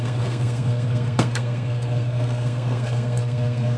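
Steady low electric hum of a running ceiling fan motor, with one sharp click about one and a half seconds in as the cardboard shoebox is turned in the hands.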